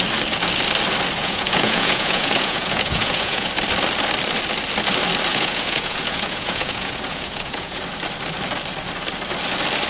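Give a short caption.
A thunderstorm: steady rain pattering on surfaces, with low thunder, slowly fading in level.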